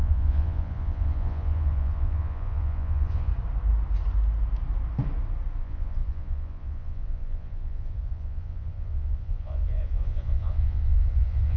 all the mornings of the ... - aug 5 2013 monday 07:26